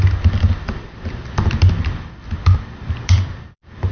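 Typing on a computer keyboard: irregular keystrokes with dull thuds, a few louder presses in the second half, and a brief pause just before the end.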